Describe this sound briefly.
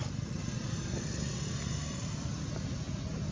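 A motor vehicle engine running steadily with a low rumble.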